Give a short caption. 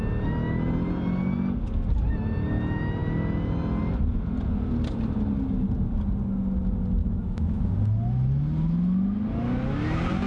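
Cadillac CTS-V's supercharged 6.2-litre V8 breathing through a Corsa X-pipe and Corsa mufflers, heard from inside the cabin. It accelerates hard through several gears, the pitch climbing and dropping back at each upshift.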